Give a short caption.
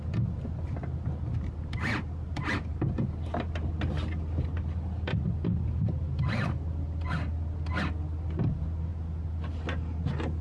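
Scattered clicks and light knocks of a plastic speaker adapter ring and its screws being handled and hand-tightened into a car door's inner metal panel, over a steady low hum.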